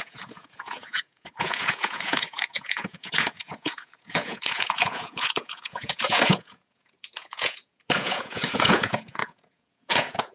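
A 2012 Panini Momentum football card box being torn and pulled open by hand: irregular bursts of cardboard tearing, scraping and rustling, with two short pauses in the second half.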